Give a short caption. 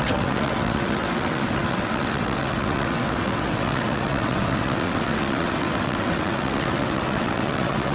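JCB 3DX backhoe loader's diesel engine running steadily as the backhoe arm digs, with a steady humming tone over the engine noise.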